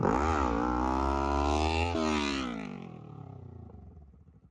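Motorcycle engine revving hard as the bike accelerates, its note climbing in pitch after a brief dip near the start. The note breaks about two seconds in, then falls and fades away over the last two seconds.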